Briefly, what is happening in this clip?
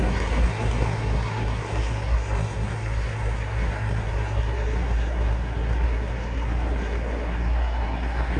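Massey Ferguson tractor diesel engine running steadily under load while pulling a rotavator through the soil.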